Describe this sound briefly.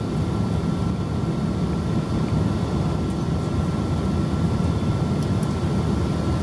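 Cabin noise inside a Boeing 777-200 during its descent to land, heard from a seat by the wing: the turbofan engines and rushing air make a steady low drone, with a thin steady whine above it.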